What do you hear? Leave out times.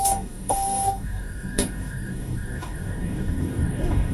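Tram's door-closing warning: a short stepped chime.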